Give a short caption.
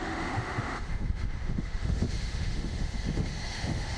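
Stadler low-floor articulated tram passing close by on new track.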